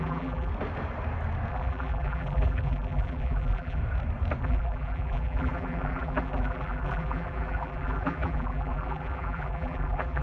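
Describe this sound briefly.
Diesel railcar running along single track: a steady low engine and running rumble with wheel noise on the rails and occasional rail-joint clicks.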